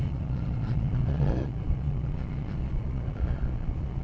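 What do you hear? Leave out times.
Motorcycle engine running while being ridden, under a steady rush of road and wind noise.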